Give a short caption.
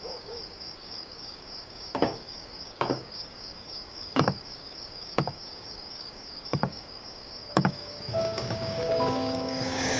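Crickets chirping steadily in a fast, even high-pitched pulse, faint.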